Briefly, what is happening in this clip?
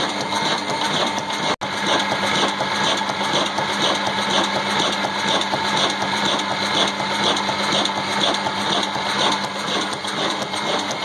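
Old Ruston Hornsby stationary diesel engine running steadily with an even, rhythmic clatter.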